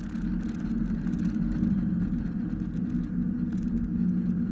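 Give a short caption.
Mazda Miata's four-cylinder engine running hard at track speed, its note fairly steady, heard from inside the open cockpit with wind rushing past the top-down car.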